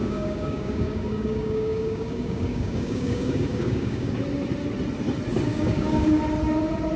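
A Sydney Trains V-set double-deck intercity electric train running past along the platform and drawing away. A constant rumble of wheels on rail carries a few steady motor tones that slowly shift in pitch.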